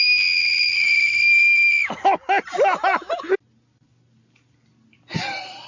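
A woman's long, high-pitched scream held steady for about two and a half seconds, then a quick run of shorter cries that cut off suddenly about three and a half seconds in.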